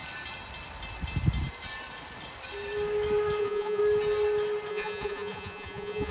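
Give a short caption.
Steam whistle of the approaching 1873 Mason Bogie locomotive Torch Lake, still out of sight.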